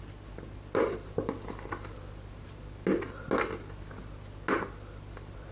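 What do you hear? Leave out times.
Metal spoon clinking and scraping against a glass bowl while scooping out mashed potato mixture.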